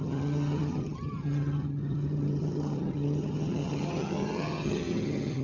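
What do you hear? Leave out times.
Several demolition-derby compact cars' engines running and revving together, their pitches rising and falling.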